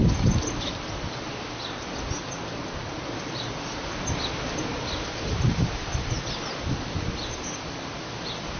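Blue tits calling from the nest box, a scatter of short, high, thin chirps through the whole stretch. Gusty wind buffets the microphone with low rumbles, loudest at the very start and again about five and a half seconds in.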